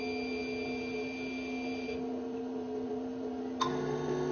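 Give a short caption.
ZM-R7220A BGA rework station running with a steady mechanical hum and faint whining tones as its pick-up nozzle moves to fetch the chip.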